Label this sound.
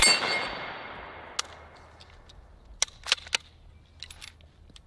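rifle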